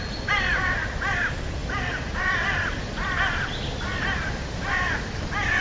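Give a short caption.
Bird calls.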